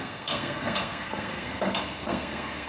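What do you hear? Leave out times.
Chalk tapping against a blackboard as words are written: a string of faint, irregularly spaced clicks, about eight in all.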